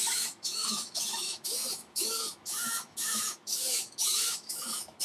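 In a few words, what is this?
servo motor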